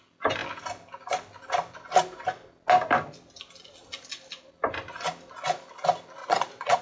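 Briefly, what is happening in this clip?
Sweet potato fries being tossed in a pot.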